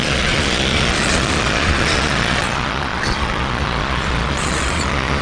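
Ocean surf breaking and washing up a sandy beach: a steady rushing noise with a low rumble underneath.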